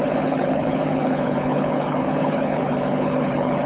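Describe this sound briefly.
Diesel engine of a JCB 3DX backhoe loader idling steadily, holding one even pitch with no revving.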